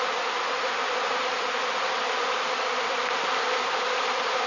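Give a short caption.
Honey bee swarm in flight: the steady hum of thousands of bees leaving their hive together.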